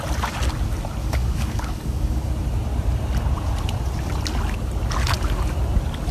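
Shallow muddy water splashing and sloshing as children wade and stir it with their hands, a scatter of short splashes. Underneath, a steady fluttering low rumble of wind on the microphone.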